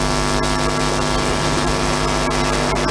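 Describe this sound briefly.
Steady electrical mains hum, a low buzz with many evenly spaced overtones, with a few faint light clicks from the plastic toy revolver being handled.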